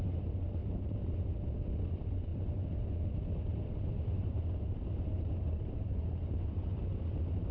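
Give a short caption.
Spec Miata (Mazda MX-5 Miata) race car running at speed, heard through an onboard camera: a loud, steady low rumble of engine, wind and road noise. The engine note climbs slowly several times.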